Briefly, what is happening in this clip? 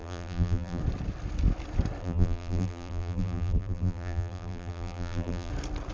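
Mountain bike ridden over a bumpy dirt track, with wind buffeting the camera microphone and the bike rattling and knocking over the ruts.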